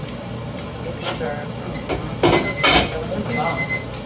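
Kitchen cookware clanking: two sharp knocks about two and a half and three seconds in, the second the louder. A brief metallic ring follows them.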